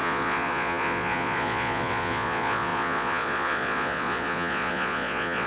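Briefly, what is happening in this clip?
Handheld torch flame hissing steadily as it is played over wet acrylic pour paint to bring up cells.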